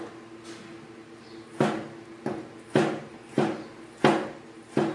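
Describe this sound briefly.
A cleaver-type kitchen knife chopping on a plastic cutting board: irregular sharp knocks, a few at a time.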